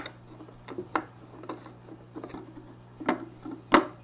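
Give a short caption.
Chunks of dry reef rock knocking and clicking against the glass of a small aquarium as broken pieces are fitted back together.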